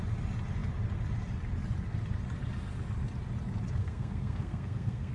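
Steady low rumble of a car idling, heard from inside the car's cabin.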